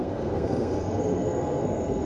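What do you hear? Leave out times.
Glasgow Subway trains running through the station: a steady rumble of wheels on rail.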